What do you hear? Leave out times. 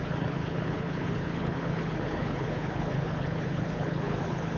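Steady road and traffic noise from a moving motor scooter: its engine running under way amid surrounding city traffic.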